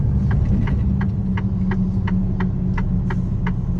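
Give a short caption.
Lorry engine running under way, heard from inside the cab, its pitch stepping up and down several times with engine speed and gear changes.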